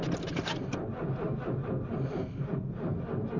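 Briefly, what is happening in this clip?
Starter turning over the Mercury station wagon's big V8 slowly and weakly, with a low steady hum and a slight pulse, without the engine firing.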